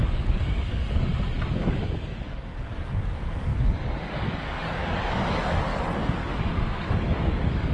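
Wind buffeting the microphone of a camera on a moving bicycle, a steady low rumble. About four and a half seconds in, a rushing noise swells and fades as an oncoming car passes.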